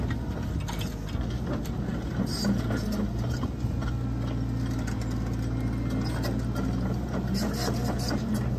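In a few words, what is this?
excavator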